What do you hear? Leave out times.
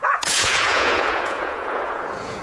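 A laika dog barks in short sharp barks, seven in all, at a moose it is holding at bay.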